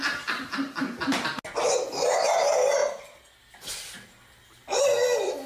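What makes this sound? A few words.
dog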